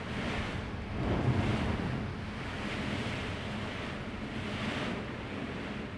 Daren St., Tamsui Dist., New Taipei City - strong wind and rain
typhoon, Gradually become strong wind and rain
Zoom H2n MS+XY